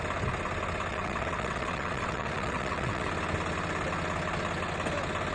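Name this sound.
tractor engine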